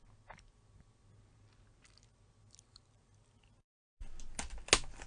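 A faint, quiet stretch with a few soft clicks, then a brief dead silence, then the crinkling and crackling of a plastic trading-card pack wrapper being handled and torn open near the end.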